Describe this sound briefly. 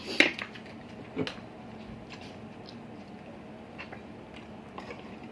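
A handful of sharp clinks and taps of spoons and a glass on a table while balut is eaten.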